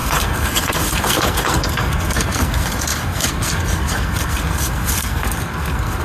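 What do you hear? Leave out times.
Irregular light metallic clicks and taps of hand tools and a metal transmission cooler line being worked at a fitting, over a steady low rumble.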